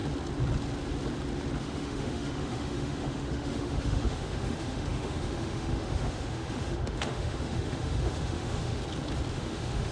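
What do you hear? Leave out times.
Steady road noise of a car driving on a rain-soaked road, heard from inside the cabin: tyres on wet asphalt and rain on the car.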